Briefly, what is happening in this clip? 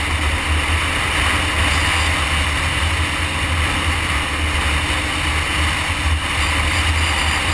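Sport motorcycle cruising at highway speed, heard from a camera on the bike: a steady rush of wind over the microphone with the engine running beneath it.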